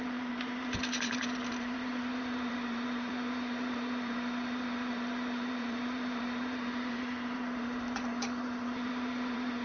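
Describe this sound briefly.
A small electric fan motor at the soldering bench runs with a steady hum and hiss.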